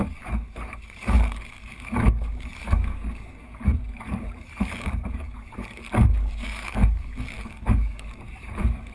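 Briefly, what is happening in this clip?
Water slapping and rushing against the hull of a small sailing dinghy underway through chop.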